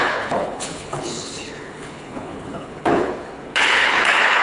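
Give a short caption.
Hammer blows on oak tongue-and-groove floorboards being fitted.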